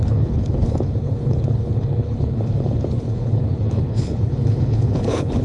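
Car driving slowly, heard from inside the cabin: a steady low engine and road rumble with a faint hum, and a few light clicks about two thirds of the way through.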